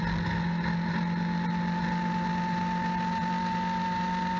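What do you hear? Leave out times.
Mitjet race car engine pulling hard under full throttle in fourth gear, heard from inside the cockpit. Its note climbs slowly and steadily as the car gathers speed.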